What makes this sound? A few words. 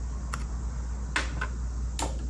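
screwdriver on plastic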